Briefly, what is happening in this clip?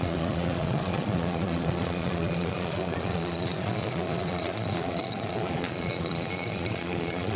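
Calcutta Tramways two-car electric tram running past on street track: steady noise of wheels and running gear on the rails.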